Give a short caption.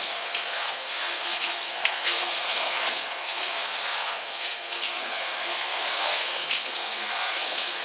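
Shower running: a steady hiss of water spray falling on hair and into the shower as it is rinsed.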